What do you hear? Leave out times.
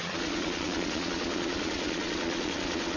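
Rolls-Royce Griffon V-12 of a Fairey Firefly starting.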